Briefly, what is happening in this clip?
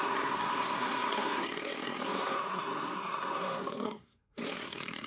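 Two cordless impact drivers, a Bosch GDR 18 V and a Makita 14.4 V, running together as they drive screws into a wooden pallet.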